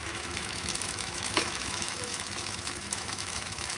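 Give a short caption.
Rice batter frying in hot oil in the cups of a paniyaram pan.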